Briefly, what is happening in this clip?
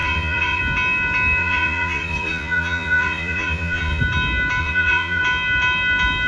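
Railroad grade-crossing bell ringing fast and steadily, over the low rumble of a Union Pacific limestone freight train rolling through the crossing.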